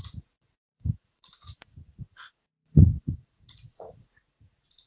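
A few soft, separate thumps and faint clicks of handling noise, the loudest about three seconds in, with brief flecks of hiss between them.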